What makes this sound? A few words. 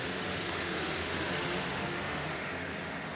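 race car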